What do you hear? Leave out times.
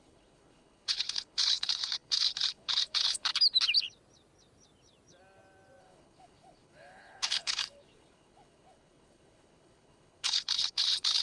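Northern wheatear singing.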